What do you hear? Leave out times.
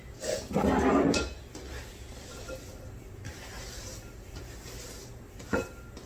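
Knife scraping diced bell peppers across a plastic cutting board into a glass bowl.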